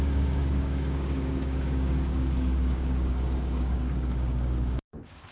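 Vehicle engine running while driving, heard from inside the cab: a steady low drone. It cuts off abruptly about five seconds in, leaving quieter outdoor background.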